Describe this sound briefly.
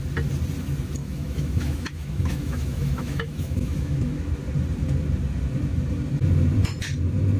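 Chicken and kimchi sizzling in a stainless steel pan while a wooden spatula stirs them, with scattered knocks and scrapes of the spatula against the pan, over a steady low hum.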